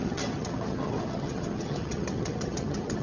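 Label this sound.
sieve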